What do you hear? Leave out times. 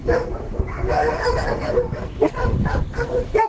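Several shelter dogs barking and yelping together.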